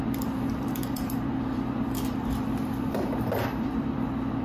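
Light clicks and taps of calipers and a pilot-light jewel being handled, with two sharper clicks about three seconds in, the second the loudest. A steady low hum runs underneath.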